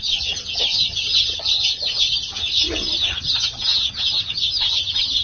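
A brood of day-old desi and Kuroiler chicks peeping without pause, many short, high, falling peeps overlapping into a steady chorus.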